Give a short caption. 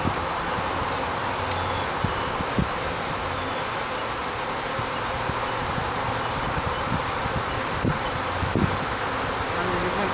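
Honeybees buzzing in the air around a hive as newly arrived package bees are being hived, a steady hum.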